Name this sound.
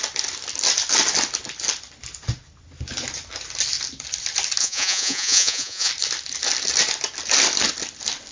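card pack wrapper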